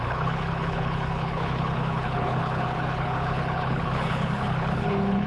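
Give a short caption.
Gas chainsaw cutting through a log at full throttle.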